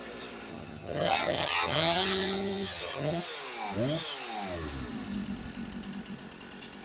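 Husqvarna 455 Rancher chainsaw's two-stroke engine idling, then revved up and held for about two seconds and blipped twice more, dropping back to a steady idle about four and a half seconds in.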